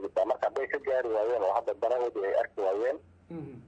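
Only speech: a man talking, with a short lull about three seconds in.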